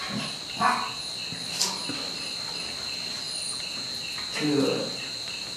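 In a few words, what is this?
cricket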